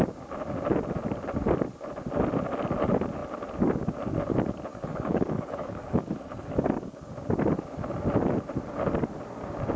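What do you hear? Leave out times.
Wind buffeting the microphone of a camera mounted on the back of a moving bicycle, with frequent irregular knocks and rattles as the ride's vibrations jolt the tripod mount.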